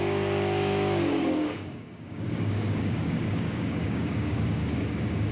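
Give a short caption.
363 cubic-inch Ford small-block stroker V8 with FAST EFI running under load on an engine dyno. It runs loud and steady at speed.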